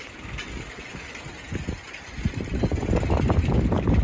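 Low rumble and buffeting while riding a bicycle, with wind on the microphone, turning louder and gustier a little past halfway.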